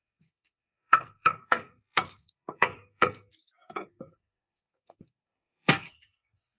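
Slabs of ice on a cloth over a concrete floor being broken up with a wooden stick: a quick run of about a dozen sharp knocks and cracks over three seconds, then one heavy blow a little later and a couple of lighter ones near the end. The ice is being crushed fine for churning yogurt into lassi and butter.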